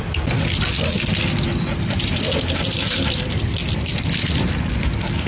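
Rottweilers moving about on a tiled yard close to the microphone: a run of quick, sharp clicks, then a dense jingling, clicking rattle lasting a few seconds.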